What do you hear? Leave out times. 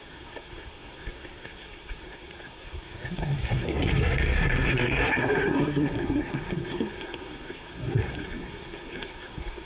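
Underwater sound: a faint steady hiss with scattered small clicks.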